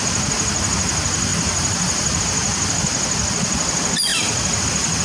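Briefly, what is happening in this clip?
Honeybees buzzing at the entrance of a nucleus hive, over a steady high trill of crickets.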